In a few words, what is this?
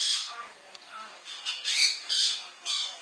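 bird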